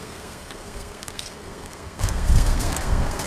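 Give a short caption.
Honeybees buzzing around a wild comb as it is taken from a tree branch, with scattered clicks and rustles from the branches being handled.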